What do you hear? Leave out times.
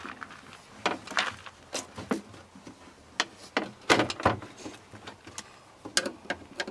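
Inner door panel of a 2001 VW Beetle being pried and pulled away from the door frame and the sealant around its edge: irregular clicks, snaps and knocks, coming in clusters with short quiet gaps between.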